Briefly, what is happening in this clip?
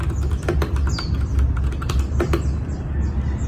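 Typing on a compact mechanical keyboard.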